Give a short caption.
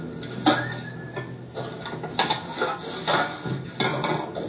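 Irregular clinks and knocks of hard objects being handled, a few sharp ones standing out, over a low steady hum, heard through a television's speaker.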